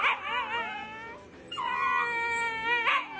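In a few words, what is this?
dog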